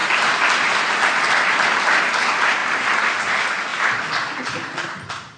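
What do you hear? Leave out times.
Audience applause.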